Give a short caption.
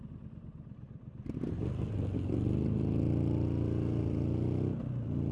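Exhaust of a 2019 Triumph Street Scrambler's 900 cc parallel-twin engine, recorded while riding.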